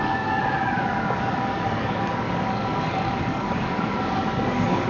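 A siren sounding over steady city street noise, its highest tone sliding down in pitch about a second in.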